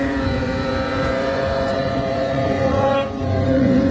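Snowmobile engine held at high revs as the sled churns through deep powder, a steady high pitch that dips briefly about three seconds in and then revs back up.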